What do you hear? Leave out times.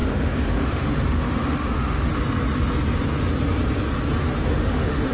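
Loud, steady roar of rushing air and engine noise inside a Southwest Boeing 737 airliner cabin after an in-flight engine explosion, with the oxygen masks deployed.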